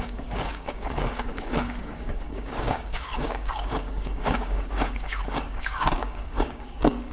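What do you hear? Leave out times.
Close-up crunching of a block of compressed shaved ice being bitten and chewed: a dense, continuous crackle of breaking ice.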